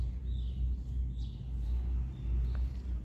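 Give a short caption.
Small birds chirping now and then, short high chirps and quick pitch slides, over a steady low rumble.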